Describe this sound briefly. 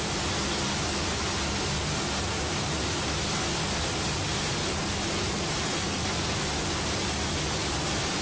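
CNC router with a side-drilling unit running.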